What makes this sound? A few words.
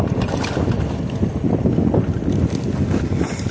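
e-bike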